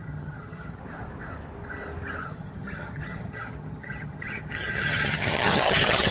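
A bird calling over and over, then an RC car coming fast along a gravel path and rushing past the camera, rising to a loud peak about five and a half seconds in before cutting off suddenly.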